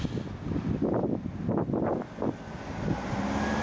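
Road traffic: car engines and tyres passing on a busy road, with a few swells of passing vehicles and a steady engine hum near the end.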